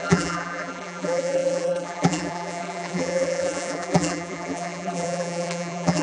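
Savema SVM 53i coding printer with a friction feeder and conveyor belt running a production cycle: a short steady whine, then a sharp click, repeating about every two seconds as each film wrapper is fed and date-coded. A constant mechanical hum runs underneath.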